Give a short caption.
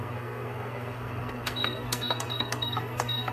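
Induction cooktop's touch-panel buttons beeping as they are pressed to set the heat.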